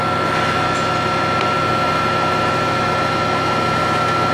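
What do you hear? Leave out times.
Steady hum of a stationary 2270 series electric train's on-board equipment, heard inside the passenger car.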